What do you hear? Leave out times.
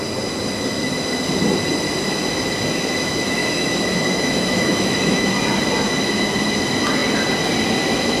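Stockholm metro train moving along the platform.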